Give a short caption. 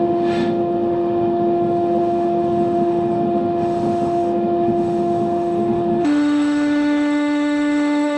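A workshop machine's motor runs with a steady whine.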